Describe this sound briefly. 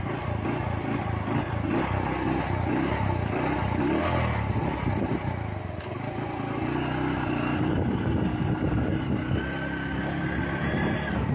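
Motorcycle engine starting up and running with uneven pulsing throttle blips.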